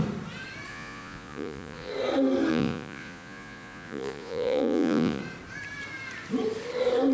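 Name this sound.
goat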